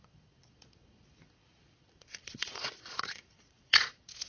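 Sticky crackling and tearing sounds of slime and its plastic jar being handled: faint small clicks at first, louder crackly bursts from about halfway, and one sharp loud crack near the end.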